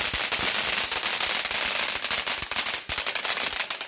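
Ground fountain firework going off: a continuous spraying hiss packed with rapid crackles and pops.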